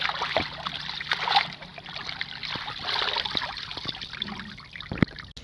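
Water splashing and sloshing in a basin as a hand swishes and rinses a bunch of sweet potato tops. The greens are then lifted out and water trickles back off them, getting quieter toward the end, with one sharp knock near the end.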